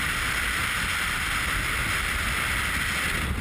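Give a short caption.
Loud, steady rush of freefall wind over the camera microphone during a skydive, with low buffeting rumble.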